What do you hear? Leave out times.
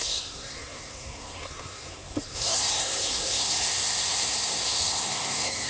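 Electric drive motors and hydraulic pump of a radio-controlled scale Liebherr LR632 track loader whining in spurts, the pitch rising and falling as the machine drives and works its bucket.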